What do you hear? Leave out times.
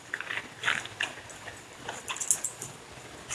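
Four-week-old puppies mouthing and chewing at a boot and a jeans leg.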